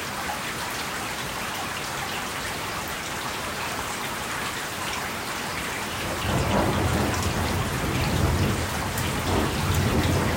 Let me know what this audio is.
Soundscapes > Nature
Thunder + Rain - Courtyard
There was a thunder storm with heavy rains. I recorded the best part in the courtyard. The storm is distant and the gutters full of flowing water. * No background noise. * No reverb nor echo. * Clean sound, close range. Recorded with Iphone or Thomann micro t.bone SC 420.
ambience, ambient, blast, bolt, detonation, downpour, field-recording, flash, gutter, heat, hot, lightning, nature, outburst, rain, raining, rolling-thunder, rumble, rumbling, shower, storm, summer, thunder, thunderbolt, thunder-storm, thunderstorm, water, weather